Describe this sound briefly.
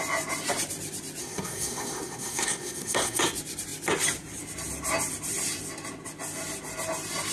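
A pastry brush rubbing butter over the inside of a round metal cake pan, a continuous scratchy brushing with a few sharp knocks of the pan and utensils.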